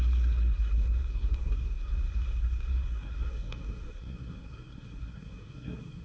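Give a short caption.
Motorcycle riding at low speed.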